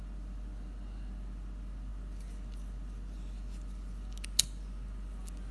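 Ronson Spartan pocket lighter's thumb lever clicking once, sharply, about four seconds in as the lighter is struck and lights, with a few faint clicks of handling before it, over a steady low hum.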